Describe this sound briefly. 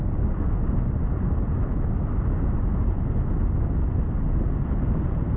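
Wind from a paraglider's flight speed buffeting the action camera's microphone: a loud, steady rush with a heavy low rumble.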